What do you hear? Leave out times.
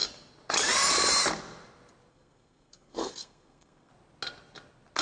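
Cordless drill spinning a 10 mm socket to back out valve-cover bolts, in two short runs whose pitch bends as the motor speeds up and slows.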